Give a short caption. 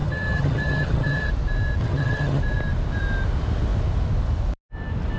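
Wind rushing over the camera microphone in paraglider flight, with a variometer beeping in several runs of quick beeps that step up in pitch, its signal that the glider is climbing in lift.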